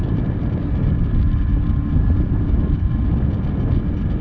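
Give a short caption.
Wind rush and road noise from a bicycle coasting downhill, heard on a GoPro: a loud, steady low rush with a faint steady hum.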